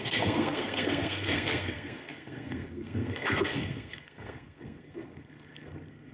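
Rustling of clothing and handling noise on a phone microphone held against the body, with scuffs and small knocks. The loudest brush comes about three and a half seconds in, then it goes quieter.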